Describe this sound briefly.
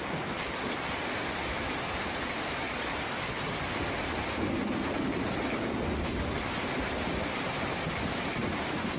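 Heavy rain pouring steadily.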